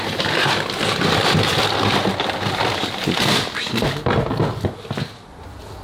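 Brown paper bags rustling and crinkling as they are pushed onto fridge shelves, with light knocks of bottles and packs being moved around. The handling dies down about five seconds in.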